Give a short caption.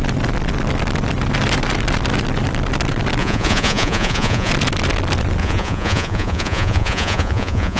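2007 Harley-Davidson Softail Custom's Twin Cam 96 V-twin engine running under way, with heavy wind buffeting on the microphone.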